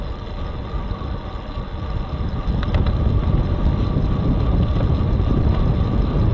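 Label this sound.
wind noise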